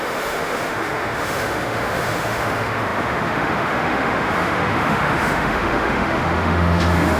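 Steady rush of a fast-flowing river with wind on the microphone, slowly growing louder. A low hum comes in near the end, with a few faint clicks.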